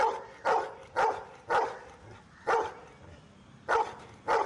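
Golden retriever barking seven times, short single barks about half a second apart with two longer pauses. The dog is counting out its answer to a sum by barking.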